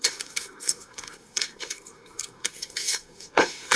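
Gloved hands handling trading cards and clear plastic card holders: a string of light, irregular clicks and rustles, then two sharp clicks near the end.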